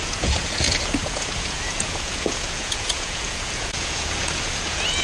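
Steady background hiss with a few light knocks; near the end a stray cat meows faintly, one short call that rises and falls.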